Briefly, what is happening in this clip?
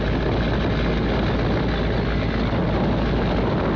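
Fishing boat's engine running steadily, a constant low hum with no change in speed.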